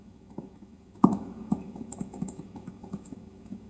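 Stylus tapping and scratching on a tablet screen while handwriting: a run of faint, irregular clicks with one louder knock about a second in.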